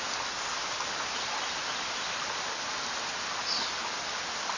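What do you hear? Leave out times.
Steady rain, an even dense hiss.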